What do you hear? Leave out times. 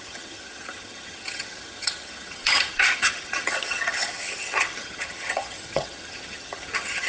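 Small scissors snipping linen tape, among irregular light taps, clicks and paper rustles of a book block and its boards being handled on a cutting mat.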